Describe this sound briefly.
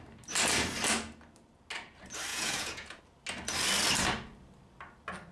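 Impact wrench on a car's lug nuts, run in about six short bursts as it spins them on.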